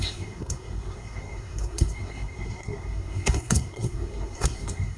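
A few scattered keystrokes on a computer keyboard, single sharp key taps spaced about a second apart, over a low steady background hum.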